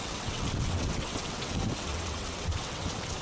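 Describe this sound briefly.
Steady hiss of heavy rain.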